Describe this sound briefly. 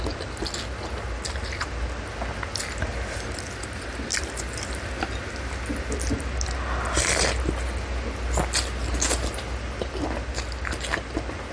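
Close-miked eating of meatball soup with noodles: wet chewing and mouth sounds.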